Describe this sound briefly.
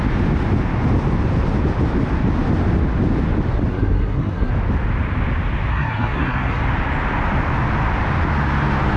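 A car driving through city traffic: a steady rumble of wind and tyre noise with the sound of surrounding traffic.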